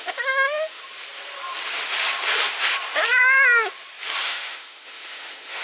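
A domestic cat meowing twice while being stroked: a short rising meow near the start, then a louder meow a little past the middle that rises and falls in pitch. Soft rustling comes between the calls.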